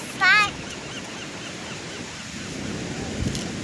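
Ocean surf washing on the beach with some wind on the microphone, steady throughout and swelling briefly a little after three seconds in. A short high-pitched wavering call sounds once, about half a second in.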